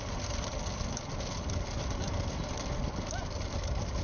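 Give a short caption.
A vehicle engine idling steadily under the open-air murmur of a crowd.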